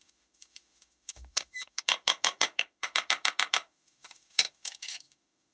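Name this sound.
tapping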